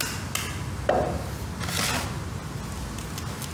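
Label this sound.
dishes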